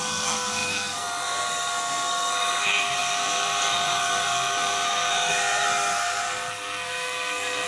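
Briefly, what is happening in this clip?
Gold Wahl cordless hair clipper running steadily while cutting short hair up the nape, with short louder passes now and then as the blade works through the hair.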